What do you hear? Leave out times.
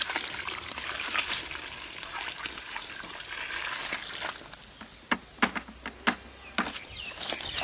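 Liquid pouring and splashing into a large pot of natural dye bath, a steady trickling wash.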